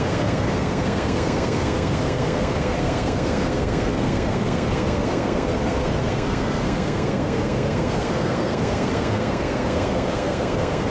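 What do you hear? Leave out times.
Stormy ocean.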